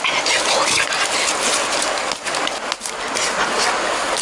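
Steady outdoor background hiss, broken by a few sharp clicks, two of them a little over two seconds in and one near the end.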